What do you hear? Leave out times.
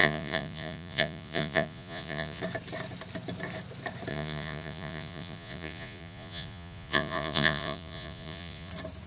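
Light metallic clicking and clinking of ball tube lock nuts being handled and fitted on a Ford 6.0L Power Stroke high-pressure oil rail.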